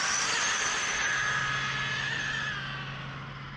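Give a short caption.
Stretched Arrma Typhon RC car's brushless electric drivetrain at full throttle, making a pass at about 120 mph.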